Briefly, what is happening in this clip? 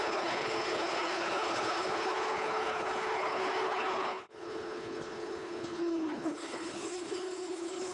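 Electric router and saw motors of an automated tube-cutting machine, run alongside a dust-collection vacuum.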